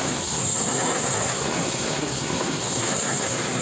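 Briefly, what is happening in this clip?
Stovetop pressure cooker whistling: steam jets out under the weight valve in a long, steady hiss, the sign that the cooker has come up to full pressure.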